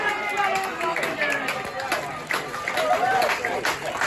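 Voices of players and spectators calling and shouting across an outdoor football pitch, with a few sharp knocks in between, the loudest near the end.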